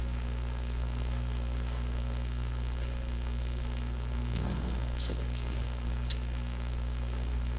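Steady low electrical mains hum, with a brief murmur about four and a half seconds in and a single sharp click shortly after.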